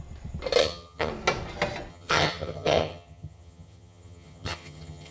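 Kitchen clatter: a quick run of sharp knocks and clinks of utensils and dishes, some ringing briefly, then quieter with one light knock near the end.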